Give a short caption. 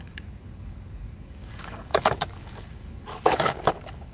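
Hand scoop scraping up damp garden soil and tipping it into a plastic planter: a few separate bursts of scraping, rattling and soft knocks.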